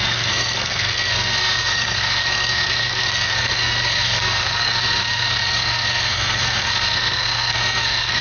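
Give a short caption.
Bauer 20V cordless electric chainsaw running at full speed with a steady high whine, cutting into a small tree trunk near the ground.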